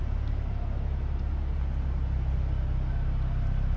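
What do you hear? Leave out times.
A vehicle engine running close by in street traffic.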